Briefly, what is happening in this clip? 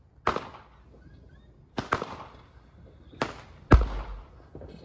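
Aerial fireworks going off.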